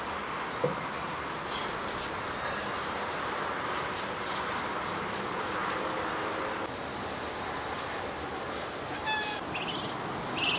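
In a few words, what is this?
bird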